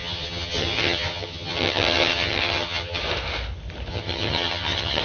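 Rustling and crinkling of a nylon bag and the parts inside it being handled, coming and going in uneven spells.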